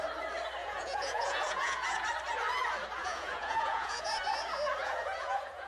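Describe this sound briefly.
Two women's voices overlapping in a continuous jumble of cries and laughter-like sounds as they scuffle.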